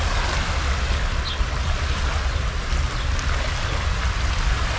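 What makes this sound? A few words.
wind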